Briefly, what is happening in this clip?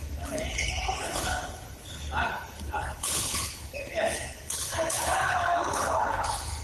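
Badminton rackets striking a shuttlecock: sharp hits at irregular intervals, echoing in a large hall, over a low steady hum and people's voices.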